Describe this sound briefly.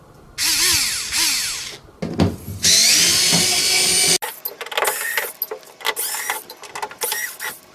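Cordless electric screwdriver backing screws out of a washing machine's sheet-metal top panel.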